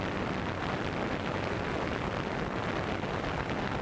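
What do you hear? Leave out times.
DJI Phantom 2 quadcopter's motors and propellers whirring steadily, picked up by the GoPro slung beneath it, mixed with wind buffeting the microphone.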